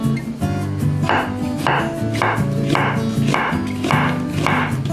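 Chef's knife slicing through a halved onion and striking a wooden cutting board: a steady run of crisp cuts, just under two a second, starting about a second in.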